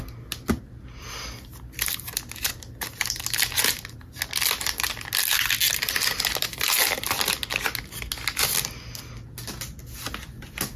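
A foil Pokémon booster pack being torn open and its wrapper crinkled as the cards are pulled out: a run of crackly rips and rustles, densest about five to seven seconds in.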